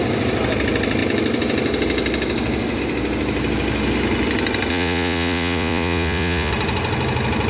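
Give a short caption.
A city transit bus's engine running loudly as the bus pulls away from the curb, mixed with a steady, rapid mechanical clatter from nearby street work.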